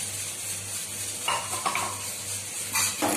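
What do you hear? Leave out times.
Water being poured onto sugar in a stainless steel kadai.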